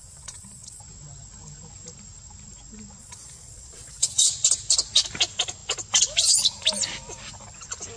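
Baby macaque screaming in distress: a rapid run of shrill, high-pitched squeals that starts suddenly about four seconds in, after a quiet stretch with only a faint rustle of dry leaves.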